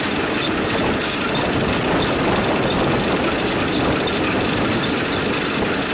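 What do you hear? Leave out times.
DL2 motor draisine running along the rails: loud, steady mechanical noise of its engine and steel wheels on the track.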